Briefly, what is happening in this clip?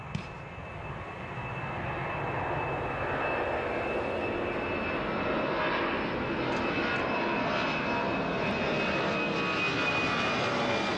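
Twin-engine jet airliner climbing out on take-off and passing overhead.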